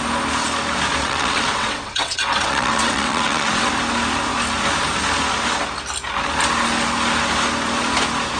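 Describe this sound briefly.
A motor running steadily.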